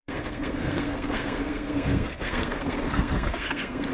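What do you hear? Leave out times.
Electric mountain bike being ridden over a rough dirt and rock trail: tyres scraping and crunching on the dirt, with repeated knocks and rattles of the bike over bumps.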